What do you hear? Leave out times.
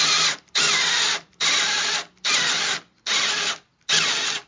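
Electric drill with a 3/4-inch spade bit boring out an aluminium oil drain flange to enlarge its threaded bore. The trigger is pulsed.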